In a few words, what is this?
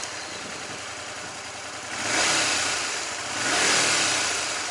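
motorcycle engine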